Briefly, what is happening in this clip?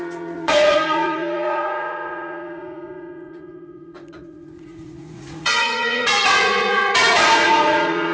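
The five-bell ring in E-flat cast by Achille Mazzola of Valduggia in 1951, swung by electric motors and striking a solemn peal, heard close up from inside the belfry.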